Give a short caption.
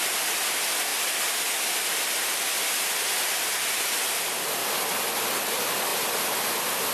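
Rockway Falls and the stepped cascades below it.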